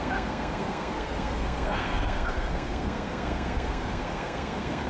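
Steady rush of water pouring over a river weir.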